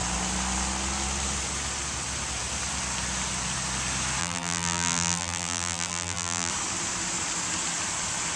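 Steady splashing hiss of a pond fountain's spray falling on the water, with a low motor hum underneath that cuts off about halfway through.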